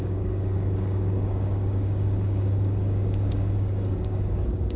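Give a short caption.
Engine and road noise of a moving vehicle heard from inside its cab.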